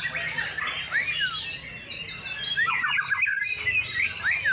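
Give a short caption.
White-rumped shama (murai batu) singing almost without pause: a long, varied run of clear swooping whistles mixed with rapid trills.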